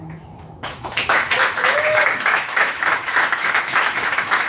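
Audience applauding, starting about a second in and keeping up as dense, steady clapping from many hands.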